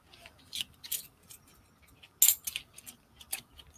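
Scattered light clicks and rustles of small objects being handled on a desk, the loudest a sharp clack about two and a half seconds in.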